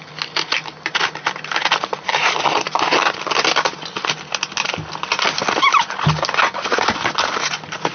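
A cardboard shipping parcel being opened by hand: a quick, irregular run of rips, rustles and crinkles from the tape and packing.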